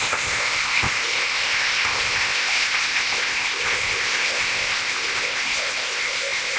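Fish fillets frying in hot oil with onion and garlic in a skillet: a steady sizzle with fine crackling.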